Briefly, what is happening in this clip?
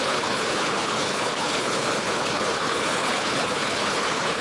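Loud, steady rush of whitewater from a standing river wave.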